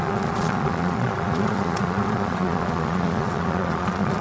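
Steady mechanical hum of kitchen ventilation, with a few faint crackles as crispy fried onion bhajia pieces are picked up and pressed into a bun.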